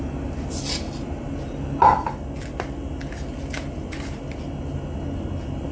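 Dark brown sugar tipped from a glass bowl into a plastic bowl of grated coconut and worked in by hand, with a brief gritty hiss about half a second in. A single sharp knock a little over one and a half seconds in stands out as the loudest sound, with a few faint ticks after.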